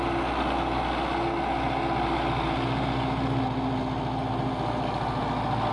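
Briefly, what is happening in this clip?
MTZ 820 tractor's four-cylinder diesel running steadily under load, pulling a heavy disc harrow.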